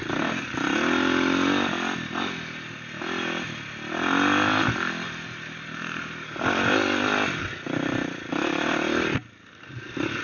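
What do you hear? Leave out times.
Dirt bike engine revving up and down over and over as it is ridden up a rough, steep singletrack trail, close to the bike, with rattling from the bike over the bumps.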